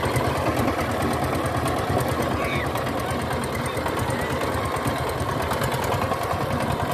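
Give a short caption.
Single-cylinder diesel engine of a walk-behind power tiller running steadily with a fast, even knocking beat as the tiller works the soil.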